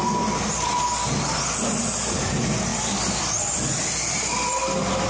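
Radio-controlled 4WD buggies racing, their motors whining at a high pitch that rises and falls as they speed up and slow down through the corners.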